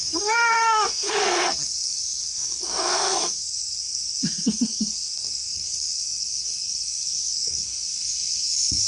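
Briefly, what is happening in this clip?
Grey-and-white domestic cat meowing repeatedly.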